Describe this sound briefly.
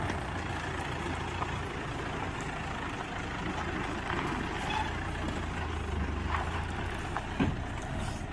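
Toyota Hilux camper truck crawling down a rough dirt track at low speed.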